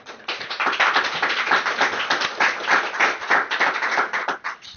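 Audience applauding: a dense run of hand claps that builds quickly, then thins out and stops near the end.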